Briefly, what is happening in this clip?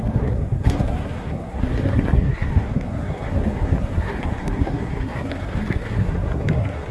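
Trek Marlin 6 hardtail mountain bike riding fast down a gravel trail: a continuous rough rumble of tyres on loose gravel, with the bike rattling over the bumps.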